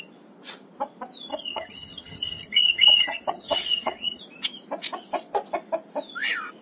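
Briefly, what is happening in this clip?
Oriental magpie-robin (kacer) singing.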